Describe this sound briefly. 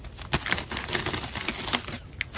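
Hand squeezing and crushing soft blocks of gym chalk: a dense, irregular run of crunching and crackling as the chalk crumbles and falls apart in the fist.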